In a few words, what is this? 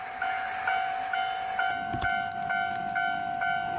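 level crossing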